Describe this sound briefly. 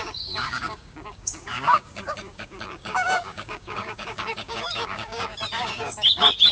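A flock of white domestic ducks quacking and chattering, many calls overlapping at once.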